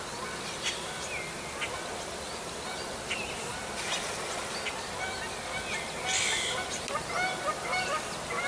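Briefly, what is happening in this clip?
Canada geese honking.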